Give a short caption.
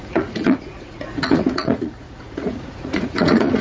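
Small metal spice tins clinking and knocking against one another in irregular clusters as a drawer full of them is rummaged through.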